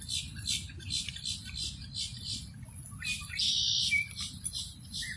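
Dusk chorus of small chirping creatures: rapid short high chirps, about four a second, with a half-second steady high buzz just past the middle, over a low steady rumble.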